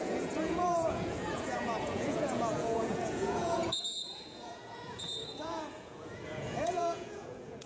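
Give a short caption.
Overlapping, indistinct voices of spectators and coaches calling out, echoing in a large gymnasium.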